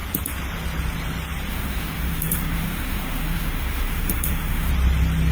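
Three pairs of faint, sharp computer mouse clicks about two seconds apart, over a quiet steady low hum.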